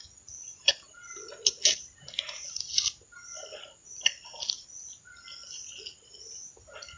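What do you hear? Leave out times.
Close-up eating sounds of a person slurping and chewing noodles: short wet mouth smacks and slurps coming in irregular clusters.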